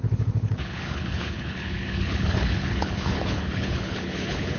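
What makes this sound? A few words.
snowmobile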